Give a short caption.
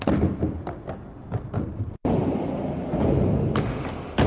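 Skateboard tricks: sharp board impacts and thuds.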